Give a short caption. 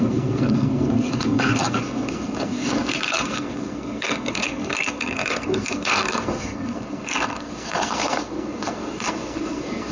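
Glossy cardboard box being folded and its tuck flaps pushed closed by hand.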